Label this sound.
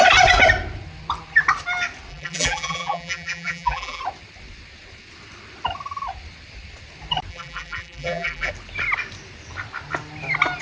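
turkey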